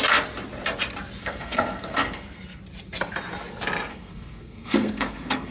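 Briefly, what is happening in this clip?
Scattered light clicks and small metallic rattles as the retaining clips are worked off a Rheem tankless water heater's water control valve and set down on a wooden bench.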